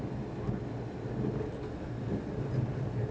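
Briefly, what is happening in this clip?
Steady low rumble of a passenger train rolling along the track, heard inside the coach.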